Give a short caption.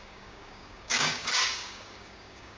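Insects chirping faintly in an evenly repeated pattern.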